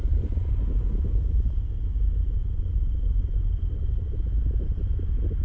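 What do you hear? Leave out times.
Deep, steady rumble of a large naphtha storage-tank fire burning, heard from a distance, with a faint steady high whine above it.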